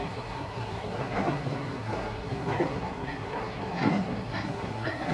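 Running sound inside a JR 113 series electric train's cab trailer car (KuHa 111) on the move: a steady rumble and low hum, with wheels clacking over rail joints at irregular intervals.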